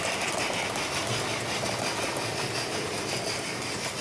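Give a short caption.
HO-scale model train with a DCC sound-equipped steam locomotive running past. A rhythmic clatter of wheels and engine sound fades steadily as the train moves away.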